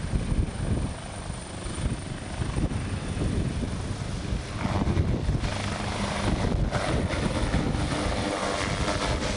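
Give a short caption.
Maryland State Police AgustaWestland AW139 twin-turbine helicopter lifting off and climbing away. Its rotor and engine noise stays loud and steady, with a thin high whine running through it.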